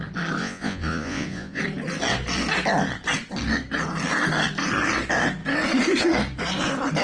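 Young puppy growling in play while it mouths and bites a person's hand, in short rough bursts.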